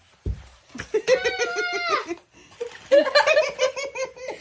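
High-pitched giggling in two runs of quick pulsing laughter, with a dull bump about half a second in.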